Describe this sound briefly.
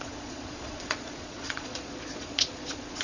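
Small clicks from handling a Fujifilm X100VI camera body around its battery door.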